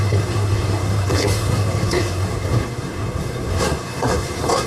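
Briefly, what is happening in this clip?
Metal spatula scraping and knocking against an aluminium wok, in irregular strokes, while stir-frying ground chili, garlic and shallot paste in oil until the oil separates out. A low steady hum runs underneath.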